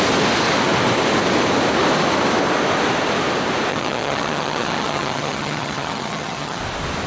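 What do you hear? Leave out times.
Ocean surf breaking and washing up a sandy beach.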